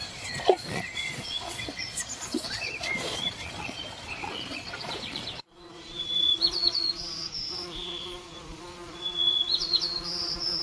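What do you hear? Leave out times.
Small birds chirping.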